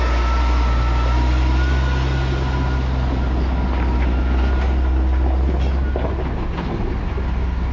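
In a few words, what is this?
tractor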